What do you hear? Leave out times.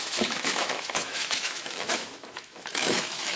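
Clear plastic packaging wrap crinkling and rustling in irregular bursts as it is pulled off parts packed in a styrofoam box.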